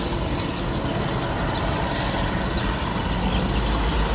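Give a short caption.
Diesel-hauled passenger train running along the track, a steady rumble of wheels and engine, with short high chirps scattered through.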